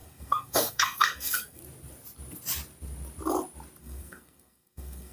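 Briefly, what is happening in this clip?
Young macaques calling.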